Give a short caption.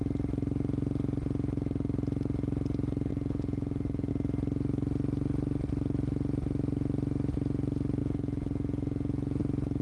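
Yamaha Warrior 350 ATV's single-cylinder four-stroke engine idling steadily, heard close up from a camera mounted on the quad.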